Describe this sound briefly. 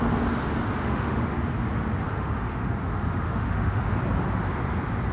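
Road traffic.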